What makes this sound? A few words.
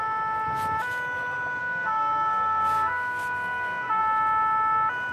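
siren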